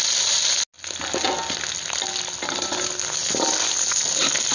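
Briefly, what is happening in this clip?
Salted jambal roti fish sizzling as it fries in hot oil in a wok, a steady hiss.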